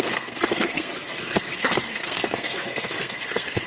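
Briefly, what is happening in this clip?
Scattered knocks and soft thuds of binangkal dough being handled on a wooden countertop as it is pressed, rolled and cut into pieces.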